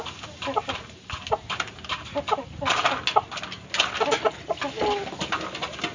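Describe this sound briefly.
Chickens clucking.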